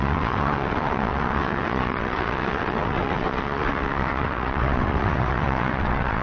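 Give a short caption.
Steady road traffic noise.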